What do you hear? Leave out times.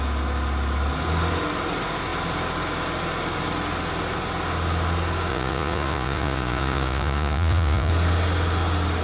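Engine running steadily as a low drone, heard inside a vehicle cabin.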